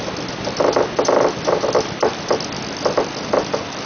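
Small hobby servo motor buzzing in short runs about a second in, then a scattering of clicks as it jerks the tilting platform to new angles.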